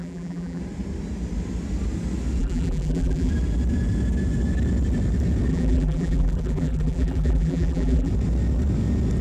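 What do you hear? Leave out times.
Jet engines of a Southwest Boeing 737, heard from inside the cabin, spooling up to take-off thrust.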